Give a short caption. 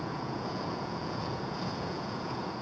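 Steady road and engine noise heard from inside the cabin of a moving car.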